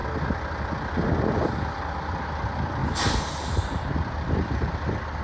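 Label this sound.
train horn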